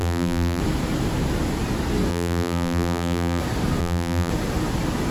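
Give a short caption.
Waterfall rushing: a loud, steady wash of falling water with no breaks.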